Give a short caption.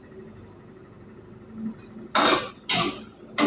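Spatula scraping and knocking against a wok while boiled eggs and fried tofu are stirred in rendang spice paste.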